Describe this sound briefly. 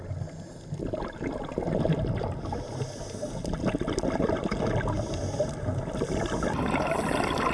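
Underwater camera audio: muffled water rushing and gurgling, swelling and fading unevenly, changing abruptly a few times where the footage is cut together.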